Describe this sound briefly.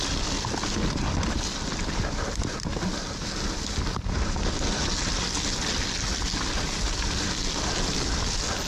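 YT mountain bike ridden fast down a loose dirt woodland trail: a continuous rush of wind on the camera microphone mixed with tyres crunching over dirt and the bike rattling.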